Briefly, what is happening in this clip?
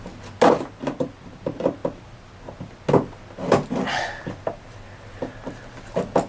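Wire dykes (diagonal cutters) being worked at a fill-tube tie inside a Kirby vacuum's cloth bag: scattered clicks and rustling from handling, with a few sharp snaps.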